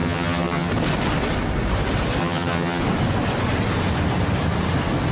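Tornado winds passing close by, picked up on a handheld camera's microphone: a loud, steady rushing noise with no break.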